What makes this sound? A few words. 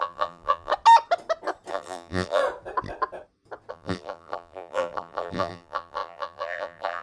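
chicken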